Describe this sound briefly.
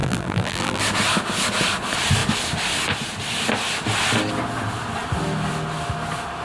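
Cloth towel rubbing back and forth over a wooden floor in quick repeated strokes, scrubbing off sticky hairspray residue.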